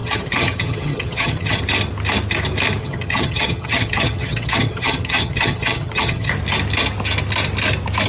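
A cat licking the metal drinking spout of a gravity-fed water bottle dispenser, making a rapid, steady clicking of about four clicks a second as its tongue works the nozzle.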